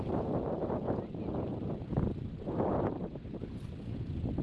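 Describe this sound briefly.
Wind buffeting the microphone in gusts on a moving motorboat, over the boat's engine running.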